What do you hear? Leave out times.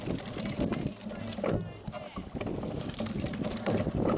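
Single sculling boat being rowed at race pace, heard from on board.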